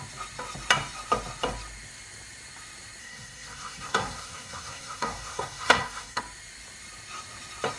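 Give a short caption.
A spoon stirring a blonde roux of butter and flour cooking in a hot pan, to cook out the flour: irregular knocks and scrapes of the spoon against the pan, each ringing briefly, over a steady sizzle.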